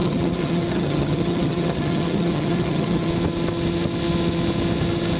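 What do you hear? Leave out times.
Radio-controlled model plane's motor and propeller running at a steady pitch in flight, with wind rushing over the onboard microphone.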